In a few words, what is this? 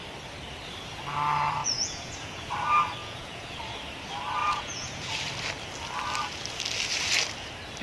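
animal calls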